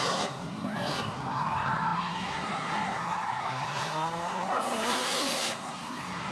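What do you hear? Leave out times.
Toyota JZX100 drift car's 490 hp engine revving hard through a drift, its pitch rising and falling as the throttle is worked, with bursts of tyre noise on wet tarmac.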